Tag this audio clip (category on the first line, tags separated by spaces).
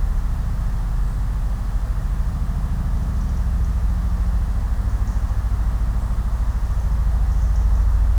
Soundscapes > Nature
alice-holt-forest phenological-recording meadow natural-soundscape soundscape